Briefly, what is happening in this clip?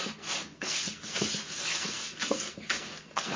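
A gloved hand stirring and squishing wet rice pack bait (instant rice soaked with ketchup, sugar and salt) in a plastic bucket, the grains scraping against the bucket's sides and bottom in quick irregular strokes. A few louder bumps come in between.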